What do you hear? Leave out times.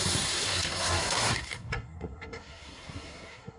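Cordless drill running steadily, boring a hole through an aluminum angle rail.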